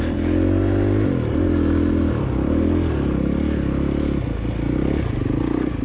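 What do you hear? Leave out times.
Dirt bike engine running under way, its pitch rising and falling over and over as the throttle opens and closes.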